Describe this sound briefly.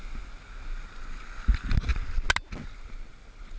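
Surf washing in and out over the sand in slow surges, with a low wind rumble on the microphone. One sharp knock.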